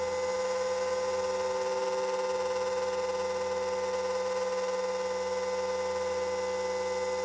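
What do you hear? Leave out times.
Battery-electric RC helicopter's motor and rotor heard from onboard: a steady whine with a low, wavering rotor hum under it, the pitch holding constant.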